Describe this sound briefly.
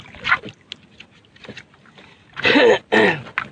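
Scattered knocks, rattles and splashes as fishing line and a float are handled aboard a small banca.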